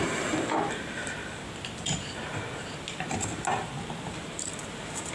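Four faint, sharp clicks a second or so apart, with a few fainter ticks between, from a high-voltage flyback test rig's clip and leads being handled.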